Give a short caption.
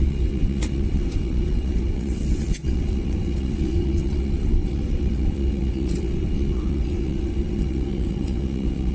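Cabin noise of a Boeing 737-800 with CFM56 engines rolling out on a wet runway just after landing: a loud, steady rumble of engines and wheels that slowly eases as the aircraft slows.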